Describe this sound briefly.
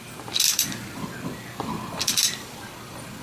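Socket ratchet clicking in three short runs of ticks as it tightens the lock nut down on a bicycle pedal spindle.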